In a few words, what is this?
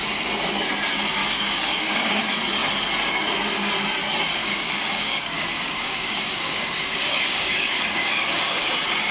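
band saw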